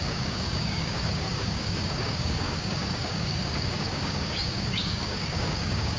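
Steady high-pitched insect drone over a background hiss, with a few short high chirps: two together about four and a half seconds in and one near the end.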